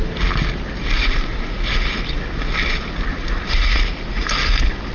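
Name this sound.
footsteps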